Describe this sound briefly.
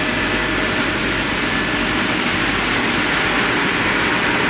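Industrial tunnel microwave drying line for red dates running: a steady mechanical noise from its fans, motors and mesh conveyor, with a faint steady whine.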